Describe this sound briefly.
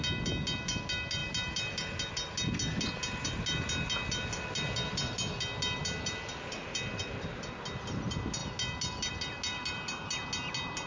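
Western Cullen Hayes mechanical level-crossing bell ringing rapidly and steadily, the warning that the crossing has activated for an approaching train.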